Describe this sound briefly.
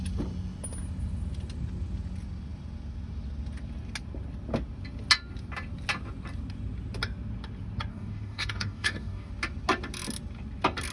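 Hand tools working on compressor mounting bolts: a socket ratchet and metal parts clicking and clinking at irregular intervals.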